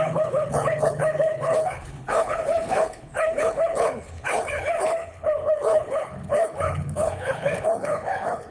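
Dog barking over and over, in short runs about once a second.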